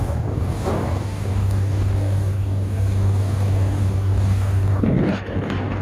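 Motorboat under way: a steady engine drone under wind buffeting the microphone and the rush of water, with two brief surges of noise, about a second in and again about five seconds in.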